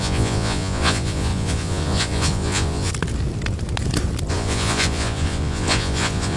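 Wood campfire burning, crackling with irregular sharp pops over a steady low rumble.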